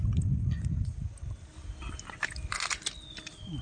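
Wet crunching and squelching of fingers working in wet sand and shell grit as a hooked sea worm is pulled from its burrow. There is a low rumble in the first second and a half, then scattered crackles and a sharper click near the end. A faint high whistle falls slowly in pitch over the last second.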